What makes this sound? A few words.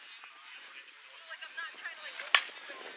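softball bat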